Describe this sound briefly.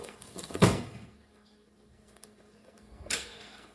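Green-cheeked conure bathing in a shallow plastic tub of water in a stainless steel sink: irregular splashing and wing flutters, with a few sharp knocks against the tub and sink.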